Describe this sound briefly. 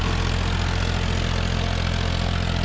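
Powertrac Euro 50 tractor's three-cylinder diesel engine running steadily under load in low first gear, driving an 8-foot rotavator that is tilling the soil.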